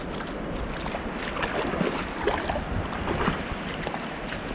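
Steady wind noise on the microphone over the wash of distant surf on an open beach, with a few faint short sounds between one and a half and three and a half seconds in.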